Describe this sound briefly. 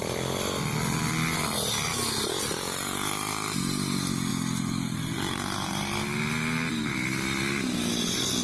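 Pit bike's four-stroke single-cylinder engine being ridden hard, its pitch climbing and dropping again and again as the throttle is worked.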